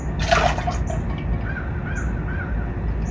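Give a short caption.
Vodka poured from a metal jigger into a steel cocktail shaker.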